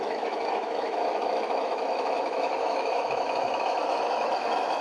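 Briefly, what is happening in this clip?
Gauge 1 model diesel locomotive and coaches running on the layout, with the running noise of wheels on the track.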